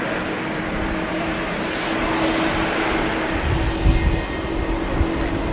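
Jet airliner engines running at taxi power: a steady rushing hum with a held tone. In the second half a thin higher whine joins and low rumbling gusts come and go.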